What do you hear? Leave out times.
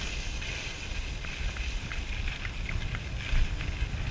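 Skis sliding and scraping over groomed snow, with a low wind rumble on the microphone.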